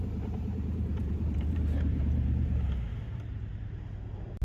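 Engine of a white Chevrolet Z71 pickup with a front snowplow running steadily as the truck pushes snow. It gets quieter about three seconds in, then breaks off abruptly near the end, where a louder engine sound begins.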